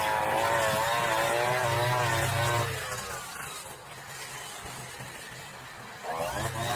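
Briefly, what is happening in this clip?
Brush cutter engine running at high revs, its pitch wavering up and down as it cuts thick tall grass.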